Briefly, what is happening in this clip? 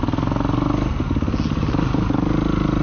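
Kawasaki KX450 SR dirt bike's four-stroke single-cylinder engine under way on a motocross track, its pitch rising and falling again and again as the throttle is worked.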